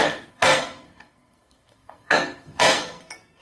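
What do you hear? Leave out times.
Hammer tapping on a screwdriver set in a screw of the tractor's sheet-metal fan shroud: six sharp metallic strikes in three pairs, trying to break loose a rusted screw.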